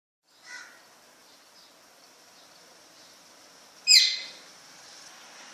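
African grey parrot calling: a soft short call about a second in, then a loud, brief screech that falls in pitch a little after four seconds in.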